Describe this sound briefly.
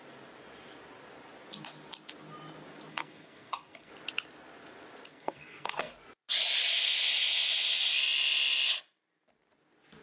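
Scattered scrapes and clicks as thick cooked rice porridge is scooped into a plastic blender beaker.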